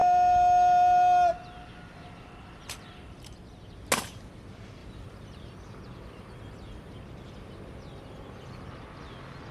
National Chiang Kai-shek Memorial Hall, Taipei - Flag Raising Ceremony
Flag Raising Ceremony, National anthem, Pull the flag-raising, Sony ECM-MS907, Sony Hi-MD MZ-RH1